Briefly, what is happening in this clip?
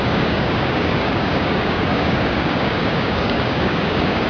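Water rushing steadily, a continuous even roar that does not change.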